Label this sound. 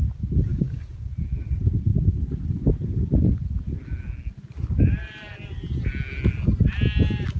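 goat herd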